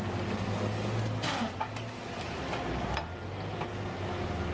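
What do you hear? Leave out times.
Tigercat LX830D tracked feller buncher working at full throttle, its diesel engine running in a steady low drone as it cuts trees, with a few sharp cracks of wood and branches.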